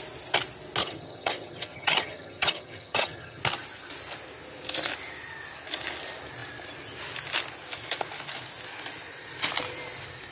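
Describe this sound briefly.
Insects drone in a steady high tone throughout. Over it come sharp clicks and knocks from hand digging and moving soil.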